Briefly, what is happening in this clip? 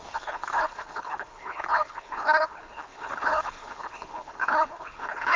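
A flock of brent geese calling.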